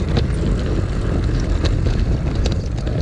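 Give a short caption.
O gauge model train running along garden-railway track, heard from a camera riding on the train. There is a steady low rumble of wheels on the rails, with frequent light irregular clicks.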